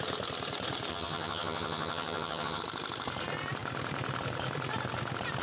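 Dompeng R175 single-cylinder diesel engine running with a rapid, even knocking beat, which the mechanic judges not right after the owner's own teardown.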